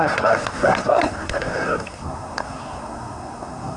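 Men talking quietly over several sharp clicks, then quiet outdoor background. About two and a half seconds in, a single light tap of a putter striking a golf ball.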